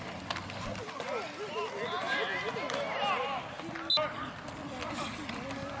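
Several voices shouting and cheering over one another while a football play runs, with a few sharp clicks. A low steady hum stops about half a second in.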